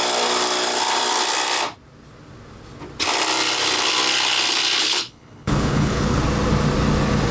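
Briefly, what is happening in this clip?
Cordless drill boring into a purpleheart hardwood plank overhead.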